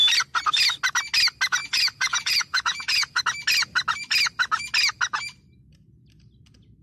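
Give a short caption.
Grey francolin calling: two long bouts of short notes in quick succession.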